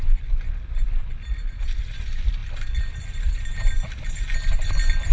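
Trek bicycle rattling and clinking over a bumpy trail, with quick knocks throughout and a steady wind rumble on the camera's microphone.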